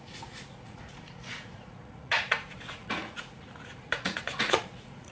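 Disposable wooden chopsticks clicking against a foam takeout tray while picking up sushi. There are a couple of separate clicks about halfway through, then a quick run of clicks just before the end.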